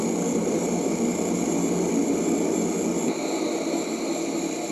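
Hot-water pressure washer's pressure relief valve venting the overheated coil: a loud, steady rushing hiss of escaping steam and hot water with whistling tones over it. A higher whistle joins about three seconds in, and the sound cuts off abruptly at the end.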